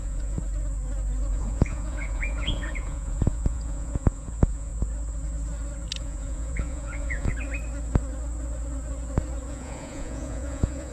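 Steady high-pitched drone of insects, with scattered small clicks and taps and a few brief chirps.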